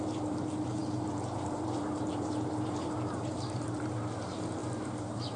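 Steady trickling and dripping of rain and meltwater on a wet station platform, under a steady low hum that stops near the end.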